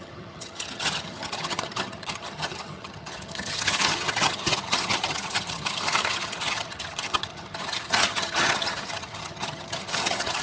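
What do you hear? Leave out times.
Clear plastic cling film crinkling and rustling as a sandwich is wrapped tightly by hand.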